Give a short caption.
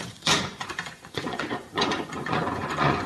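Cast-iron newspaper mat caster being locked shut: clanks and knocks from its heavy iron locking handle and lid.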